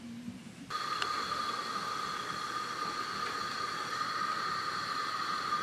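A gas camp stove burner hissing steadily under a cooking pot, with a faint whistling tone in the hiss; it comes in abruptly about half a second in.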